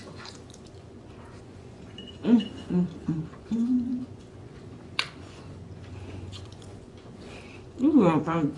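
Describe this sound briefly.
A plastic fork scraping and clicking on a plate while eating, with some chewing.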